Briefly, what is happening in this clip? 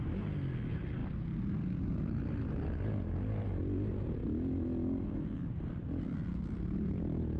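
Motocross bike engine heard from its onboard camera, revving up and down through the gears as it is ridden round a dirt track.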